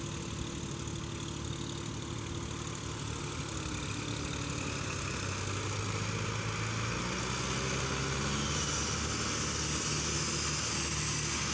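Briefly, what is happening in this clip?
Diesel tractor engines running under load as a tractor works through deep paddy-field mud.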